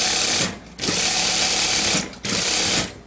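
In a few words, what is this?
sewing machine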